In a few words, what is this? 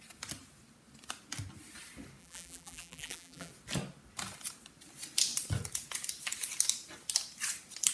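card pack wrapper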